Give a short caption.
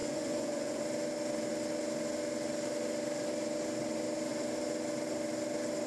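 Industrial grinding machine running with a steady whine of several held tones over a hiss.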